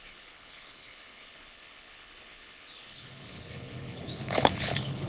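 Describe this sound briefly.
Small birds chirping and twittering over a low, steady background hum.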